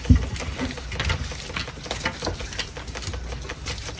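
Long-handled window-cleaning brush scrubbing and tapping against a wet glass door, with irregular taps and a water patter throughout and one heavier knock about a third of a second in.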